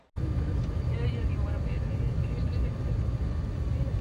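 Steady low rumble of a moving vehicle, starting suddenly about a third of a second in, with faint voices in it.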